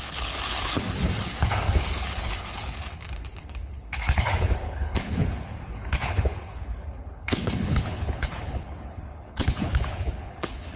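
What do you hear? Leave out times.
Aerial firework shells bursting in rapid succession, with stretches of dense crackling.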